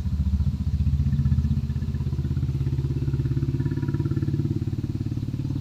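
A small engine running steadily, low-pitched with a rapid even pulse.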